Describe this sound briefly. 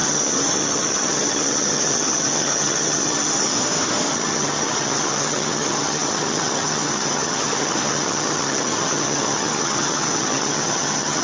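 CNC lathe turning a large metal roll, the cutting tool cutting grooves into it and throwing off chips.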